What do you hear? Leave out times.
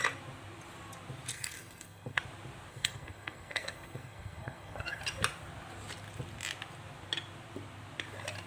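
Metal lever hand-press juicer being worked on pineapple chunks.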